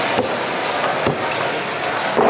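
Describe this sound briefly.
Knife chopping a fish fillet on a wooden chopping block.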